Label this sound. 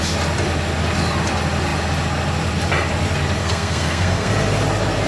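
hum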